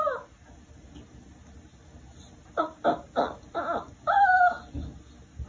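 Chihuahua whining: one falling whine right at the start, then a run of short whines in the middle, the last held a little longer. The owner takes the whining as the dog asking permission to eat.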